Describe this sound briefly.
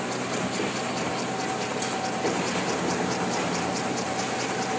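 Tissue paper folding and converting machine line running: a steady mechanical clatter with fast, regular ticking.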